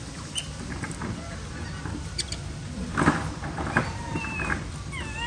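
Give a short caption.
Mostly near silence with a few faint scattered clicks.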